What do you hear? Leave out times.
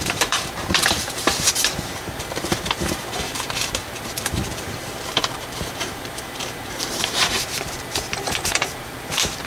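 Sheet of colored origami paper being folded and creased by hand: irregular crisp crackles and rustles.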